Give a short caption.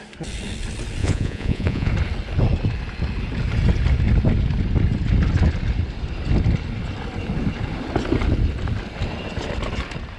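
Specialized Turbo Levo e-mountain bike riding over a trail: tyre rolling noise and rattles with wind rumbling on the microphone.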